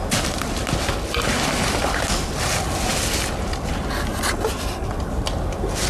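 Footsteps crunching and rustling through dry leaf litter and twigs on a forest floor, in an irregular string of short crunches, with one sharp click about a second in.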